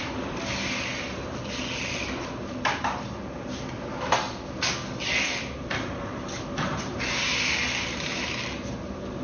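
A bicycle being moved and settled into the lower wheel tray of a two-tier bike rack: a few sharp metal clicks and knocks in the middle, between stretches of rolling and rubbing noise.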